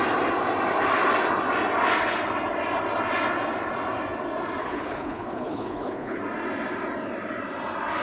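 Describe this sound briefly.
Large 1:3 scale Messerschmitt P1110 model jet, driven by a Frank VRaptor unit, flying circuits at full sound.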